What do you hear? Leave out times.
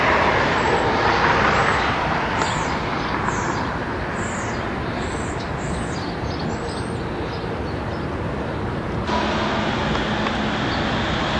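Downtown street traffic: cars passing one after another, each swelling and fading, over a continuous low engine hum.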